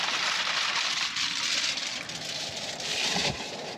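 Aluminium foil crinkling and rustling as a crumpled foil cover is pulled off a pan, a dense crackle that eases off near the end, with a low bump about three and a half seconds in.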